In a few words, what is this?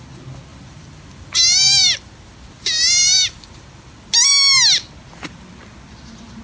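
kitten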